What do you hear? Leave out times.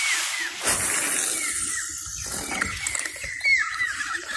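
Spinning fishing reel being cranked to retrieve a homemade frog lure.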